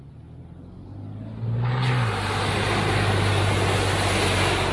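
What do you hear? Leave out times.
Off-road 4x4 engine running under load.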